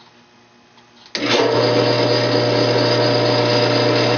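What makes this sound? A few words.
drill press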